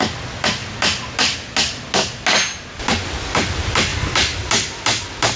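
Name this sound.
wood chopping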